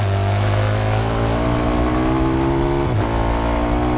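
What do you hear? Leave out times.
Daytona 150cc pitbike's single-cylinder four-stroke engine accelerating through the gears.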